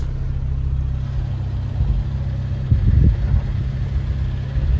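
Car engine running with a steady low hum, and a brief louder rumble about three seconds in.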